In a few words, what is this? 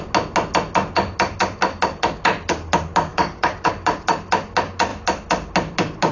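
hammer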